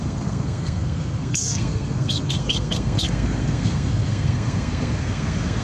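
A single short, high chirp, then five quick sharp chirps in about a second, over a steady low rumble.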